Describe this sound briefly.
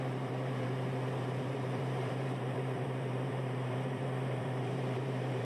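Cessna Conquest's twin turboprop engines and propellers running, heard inside the cabin in level flight: a steady low drone with a few even overtones over rushing air noise.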